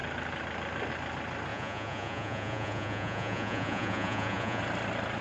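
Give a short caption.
Kubota L4508 direct-injection diesel tractor engine idling steadily.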